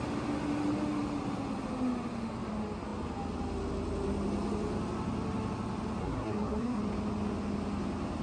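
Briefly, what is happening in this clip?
Diesel engine of a large Caterpillar wheel loader running under load. Its pitch rises and falls several times as the loader scoops coal and lifts its bucket.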